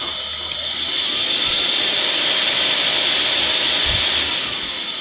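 Diesel heater's fan motor running on 12 volts applied directly, a steady high-pitched whine over rushing air. The fan bearings are noisy and need replacing.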